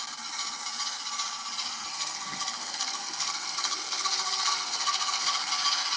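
OO gauge model locomotive running along the track: a steady small electric motor whir with a thin whine and wheel-on-rail noise, getting louder over the last few seconds as it draws close.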